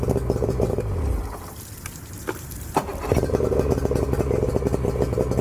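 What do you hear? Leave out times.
A 2001 Yamaha 60 hp two-stroke outboard motor idling in neutral with a fast, even pulse.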